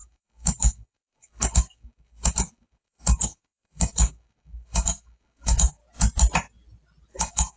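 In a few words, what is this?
computer mouse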